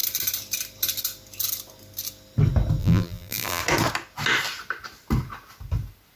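Vegetable peeler scraping strips of skin off a courgette in quick short strokes, followed from about two and a half seconds in by a series of louder knocks and clatters.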